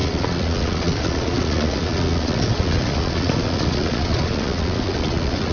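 Steady rolling rumble and hiss of a G-scale model train running along its track, with no distinct chuffs, clicks or whistle standing out.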